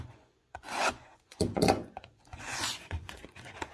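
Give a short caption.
Cellophane shrink wrap crinkling and tearing as a sealed trading card box is unwrapped, along with cardboard boxes being rubbed and handled. The sound comes as irregular sharp rustles and scrapes with short pauses between them.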